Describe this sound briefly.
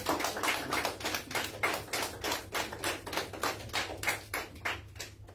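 Applause from a small audience of a few people, with the individual hand claps distinct.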